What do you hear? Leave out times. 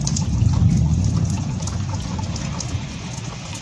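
Steady rain falling and pattering.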